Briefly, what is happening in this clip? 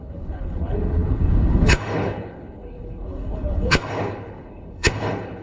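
Ruger Mark IV .22 LR pistol firing about fifteen single shots at an uneven pace, each one echoing in the indoor range.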